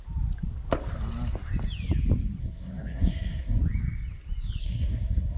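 River water sloshing and churning as hands reach in among the rocks, with a sharp knock about a second in. Over it, a bird repeats a falling call about once a second.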